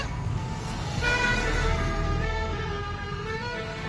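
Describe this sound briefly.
Trucks and a pickup driving past with engines running. Over them, a horn sounds a quick stepping tune of notes in three spells.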